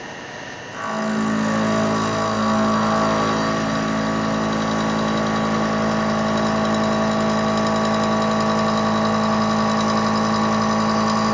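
Charpy specimen milling machine running a cut cycle, its five-tip insert cutter milling samples held in a slowly rotating fixture. The machine starts up about half a second in with a steady pitched running sound and winds down shortly before the end.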